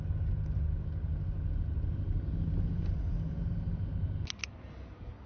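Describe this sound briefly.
Steady low road rumble and engine hum inside a moving car's cabin.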